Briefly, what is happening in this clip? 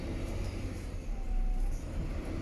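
Irisbus Crossway 12 LE city bus heard from inside the passenger cabin, its diesel engine running under load as the bus gets louder.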